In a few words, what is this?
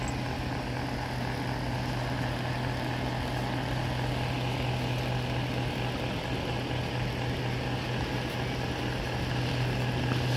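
machine hum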